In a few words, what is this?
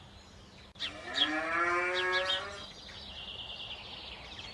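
cow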